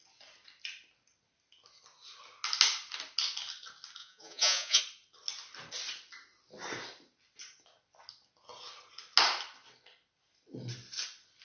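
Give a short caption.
A person eating fufu and chicken in light soup by hand, close to the microphone: irregular wet smacking and chewing sounds.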